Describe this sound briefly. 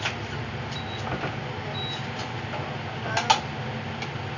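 Plastic lunch box and kitchenware knocking and clicking now and then as they are handled and taken down from a wall cupboard.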